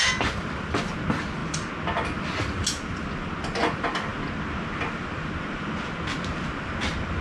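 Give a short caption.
Scattered metallic clicks and clinks from the work of lowering the transaxle out of the car.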